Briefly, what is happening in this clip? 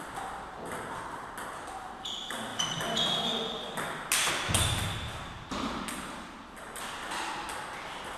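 Table tennis ball clicking back and forth between paddles and table in rallies, with short pauses between points.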